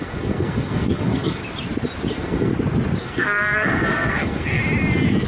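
Two animal calls over wind noise on the microphone: a longer, wavering call about three and a half seconds in, then a shorter, higher one about a second later.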